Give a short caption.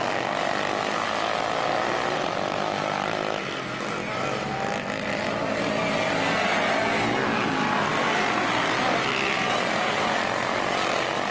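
A pack of dirt-track racing karts with their engines running hard together, the engine pitch rising and falling over and over as the karts rev through the laps.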